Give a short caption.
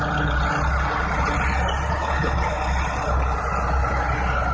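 Massey Ferguson 385 tractors' diesel engines running steadily, a deep continuous engine sound.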